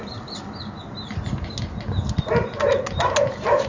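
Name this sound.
dog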